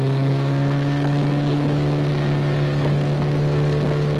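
Flat-bottomed boat's motor running loud and steady at one pitch while under way.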